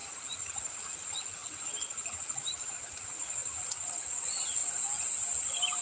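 Insects trilling steadily at a high pitch, with short bird chirps scattered over it and a single faint click about three and a half seconds in.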